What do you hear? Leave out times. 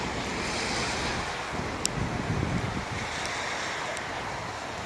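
Outdoor traffic noise with wind on the microphone.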